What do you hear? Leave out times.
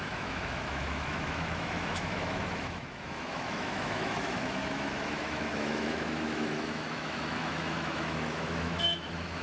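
Large diesel farm tractors (a New Holland, a Deutz-Fahr Agrotron and a Massey Ferguson 8280) driving past one after another. Their engines run steadily, and the engine notes shift in pitch as each one pulls away.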